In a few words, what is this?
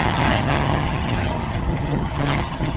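kayak hull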